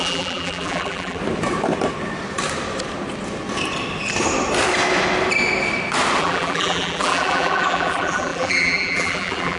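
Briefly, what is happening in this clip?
Badminton singles rally: the shuttlecock is struck back and forth with sharp racket smacks, with short high squeaks of court shoes and footfalls on the hall floor.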